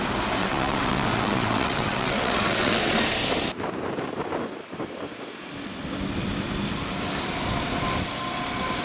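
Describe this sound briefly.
Double-decker bus engine and tyre noise growing louder as it approaches along the road, over general traffic noise.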